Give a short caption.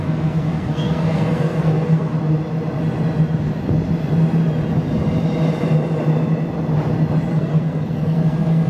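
Freight train cars rolling past close by, a steady rumble of steel wheels on the rails.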